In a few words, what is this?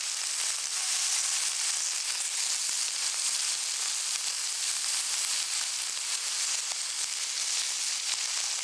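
frying meat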